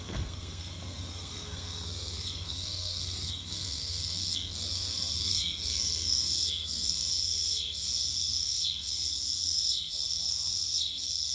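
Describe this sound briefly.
Cicada singing.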